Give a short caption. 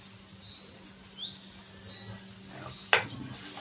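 Small birds chirping over and over.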